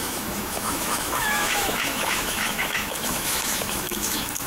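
A dog whining softly: a couple of short, gliding whines about one and a half seconds in, over faint scattered clicks and taps.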